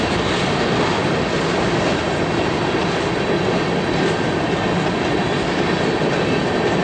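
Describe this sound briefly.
Freight train's open-top hopper cars rolling past close by: a steady rumble and rush of steel wheels on the rails.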